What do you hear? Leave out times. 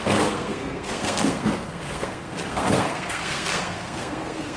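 Cardboard box being handled and drawn out of its plastic wrapping.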